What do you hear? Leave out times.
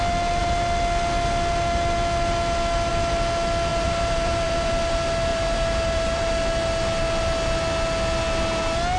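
Brushless electric motor and propeller of a small flying wing running at cruise, heard from on board as a steady whine over wind hiss.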